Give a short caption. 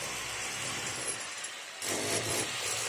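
Handheld electric disc cutter grinding a chase into a brick wall. The grinding swells and drops as the blade bites into and eases off the brick, with short breaks several times.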